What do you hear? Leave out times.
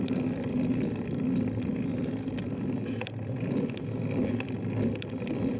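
Steady low rumble of a bicycle's tyres and drivetrain, picked up through a bike-mounted camera on a slow, steep climb, with scattered light ticks.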